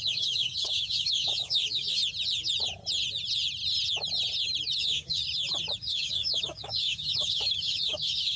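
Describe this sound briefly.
Many small birds chirping densely and without pause in high, quick downward-sweeping notes, with short low clicks scattered through.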